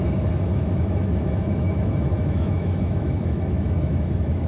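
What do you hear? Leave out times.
Airliner cabin noise heard from a window seat.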